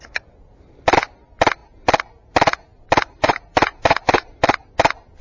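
HPA-powered AAP-01 airsoft pistol firing a rapid string of about fourteen sharp shots, two to three a second, starting about a second in.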